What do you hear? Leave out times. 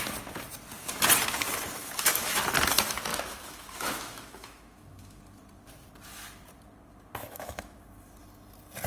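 Wrapping paper torn and crumpled and packing tape peeled off a cardboard box, with hands scraping and rubbing over the cardboard.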